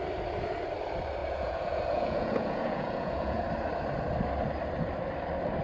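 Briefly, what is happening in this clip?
Bobcat 773 skid-steer loader's diesel engine running steadily as the machine creeps along slowly with a load on its forks, with a few light knocks.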